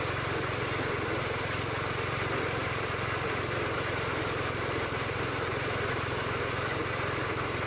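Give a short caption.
A small engine running steadily at an even speed.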